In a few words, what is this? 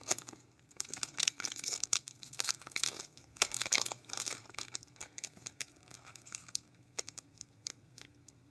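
foil wrapper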